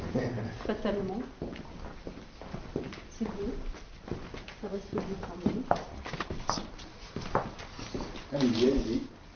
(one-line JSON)
{"title": "Agnès - Salle de classe / Travexin, France - Agnès salle de classe", "date": "2012-10-21 15:00:00", "description": "Agnès revient dans l'ancienne école, lieu de son enfance.\nDans le cadre de l’appel à projet culturel du Parc naturel régional des Ballons des Vosges “Mon village et l’artiste”", "latitude": "47.94", "longitude": "6.83", "altitude": "576", "timezone": "Europe/Paris"}